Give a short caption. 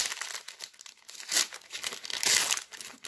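Foil wrapper of a Pokémon trading card booster pack being torn open and crinkled by hand.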